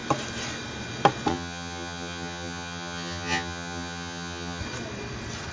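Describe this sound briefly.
Cleaver knocking and tapping on a plastic cutting board while a fish is split and cleaned: a few sharp, scattered knocks.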